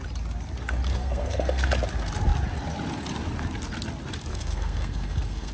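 Footsteps walking along a pavement, irregular clicks about twice a second, over a steady low rumble.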